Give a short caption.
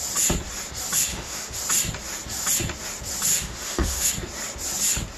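Park Tool floor pump being worked in a steady rhythm of even strokes, each with a rubbing hiss and a low thump, inflating a tubeless mountain-bike tyre toward about 60 psi just after its bead has seated.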